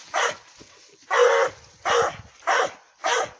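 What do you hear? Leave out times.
Hog-hunting bay dog barking at a hog, baying it.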